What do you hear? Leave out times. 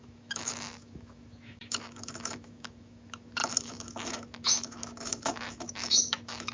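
Pacific parrotlet pecking and shoving a small plastic wind-up flapping-sparrow toy: a run of irregular clicks and taps of beak on plastic, with a few short high chirps from the bird.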